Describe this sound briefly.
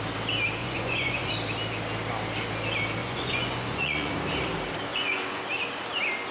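Small birds singing in repeated short, chirpy phrases in the outdoor background.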